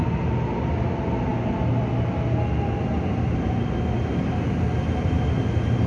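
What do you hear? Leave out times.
Seoul Subway Line 1 train running into an underground station and slowing: a steady loud rumble of wheels on rail.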